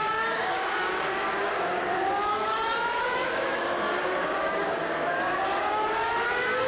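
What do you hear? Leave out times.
Formula 1 cars' 2.4-litre V8 engines revving high on the warm-up lap, several cars overlapping.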